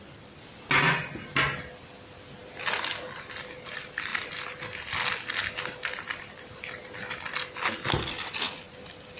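Two sharp knocks, then a thin plastic bag crinkling and rustling as it is worked off the end of a plastic shipping tube, with a couple of light clicks near the end.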